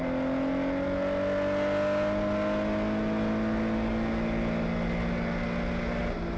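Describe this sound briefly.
Porsche 911 race car's air-cooled flat-six engine heard from inside the cockpit at full race pace: the pitch climbs through each gear and drops back at each upshift, several times.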